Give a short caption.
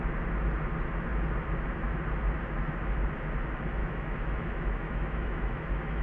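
Steady layered sleep noise: a deep, even hiss heaviest in the bass, with no high treble, easing very slightly in level.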